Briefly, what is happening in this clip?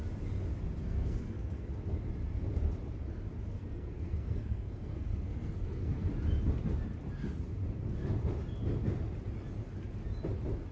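A Bombardier Toronto Rocket subway train running, heard from inside the car: a steady low rumble of wheels on rail, with a few faint knocks from the track.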